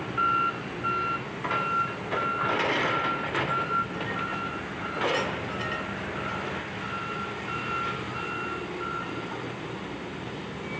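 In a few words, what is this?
backup alarm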